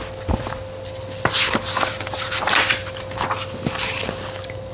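Paper pages of a hardcover picture book being turned by hand: a series of soft rustles and crisp crinkles, the loudest about halfway through.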